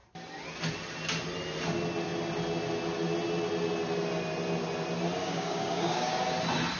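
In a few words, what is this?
electric motor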